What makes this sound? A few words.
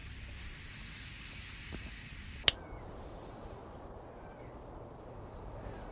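finger snap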